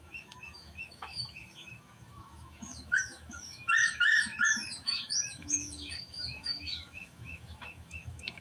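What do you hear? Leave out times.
Small birds chirping: faint repeated chirps throughout.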